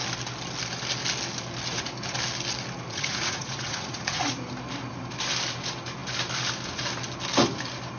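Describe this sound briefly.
Aluminium foil being crumpled and pressed by hand into a small improvised mold, crinkling irregularly throughout, over a steady low hum.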